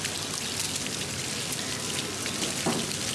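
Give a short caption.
Splash-pad water jets spraying up and pattering back onto wet playground ground: a steady, even hiss full of fine splatter ticks, like rain.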